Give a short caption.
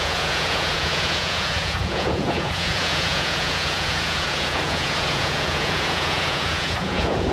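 Pressure-washer jet spraying water against a fabric awning: a loud, steady hiss of spray over a steady low machine hum.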